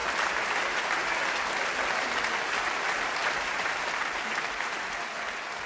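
A large crowd applauding after a performance, the dense clapping gradually fading out.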